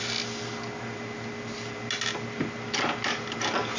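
Light clicks and rustles of soldering tools being handled: a cluster at the start, a pair about two seconds in, and several more near the end, over a low steady hum.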